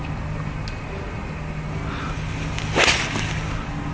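A golfer's 9-iron swishing through and striking the golf ball about three seconds in: one sharp, clean strike, the loudest thing here.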